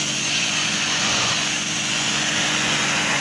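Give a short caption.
High-pressure washer running, a steady machine hum under the hiss of its water jet blasting dirt and old paint off corrugated sheet-metal cladding.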